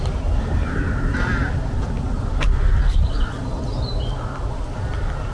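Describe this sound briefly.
Crows cawing repeatedly in runs of several quick caws.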